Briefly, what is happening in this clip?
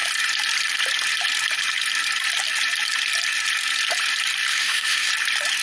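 Small village fountain: water splashing and trickling steadily, with many small drips plinking through it.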